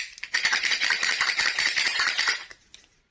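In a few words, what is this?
plastic packaging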